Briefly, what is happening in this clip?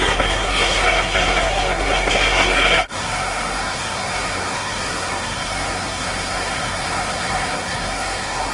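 Air compressor running while compressed air forces water out of the cold-water plumbing lines, the water gushing and sputtering as the lines are blown out for winterizing.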